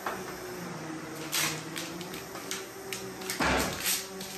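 Light knocks and one loud knock about three and a half seconds in as a propellant grain for an AeroTech 98 mm rocket motor is pushed by hand into the motor casing, over a steady low hum.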